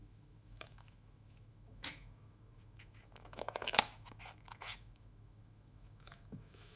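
Clear plastic packaging of a new iPod touch being handled as the player is pried out of its tray: faint scattered clicks and crackles of stiff plastic, with a burst of rapid crackling about three and a half seconds in, the loudest, and a soft rustle of plastic film near the end.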